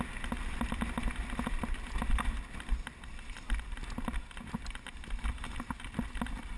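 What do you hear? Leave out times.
Mountain bike clattering down a rough dirt and rock singletrack at speed: a dense, irregular run of knocks and rattles from the tyres, chain and frame over stones, over a low rumble.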